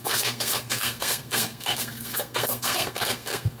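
A tarot deck being shuffled by hand: a quick run of crisp card clicks, about five a second, that thins out shortly before the end. This is the shuffle to draw a clarifying card for the reading.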